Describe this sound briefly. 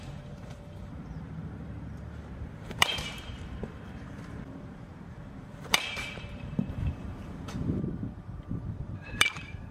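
Metal baseball bat hitting pitched balls in batting practice.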